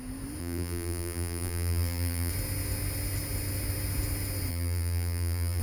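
AC servo motor on a Panasonic servo drive running on test: a pitched whine rises over about a second as it speeds up, holds steady, then steps down to a lower pitch near the end, over a strong low hum.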